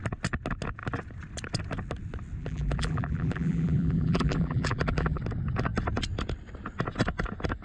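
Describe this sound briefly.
Mountain bike descending a rocky, loose-dirt downhill trail.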